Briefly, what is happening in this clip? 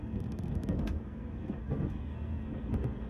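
Running noise of a moving train heard from inside the passenger car: a steady low rumble of wheels on rail with scattered short knocks and clatter.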